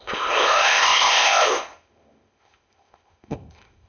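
Makita XCU06 18-volt brushless cordless chainsaw triggered once and run free with no wood being cut: the motor and chain whine up and wind back down over about a second and a half. A faint knock follows near the end.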